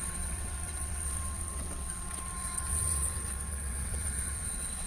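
Rock-crawler buggy's engine running at low crawling speed as the buggy climbs over boulders, with a short rise in engine level about three seconds in. Two brief high whines sound over it, about half a second and three seconds in.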